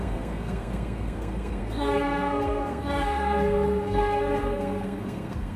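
Diesel locomotive horn sounding one held chord of about three seconds, starting about one and a half seconds in, its upper notes swelling three times, over a steady rail rumble.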